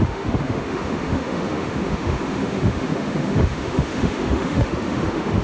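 Wind rushing past and buffeting the microphone on a moving train, over the steady running noise of trains at speed.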